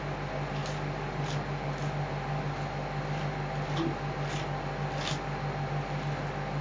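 Metal ice cream spatulas scraping and tapping on a frozen cold plate in short, irregular strokes about once a second, over the steady low hum of the plate's refrigeration unit.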